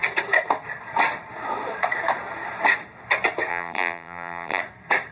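A series of sharp clicks, about fifteen of them at irregular intervals, some in quick pairs and some up to half a second apart.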